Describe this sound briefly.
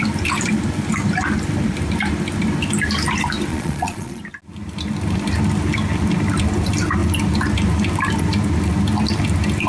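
Water in a small aquarium tank: scattered small drips and bubbling plinks as a fly is moved through it, over a steady low hum.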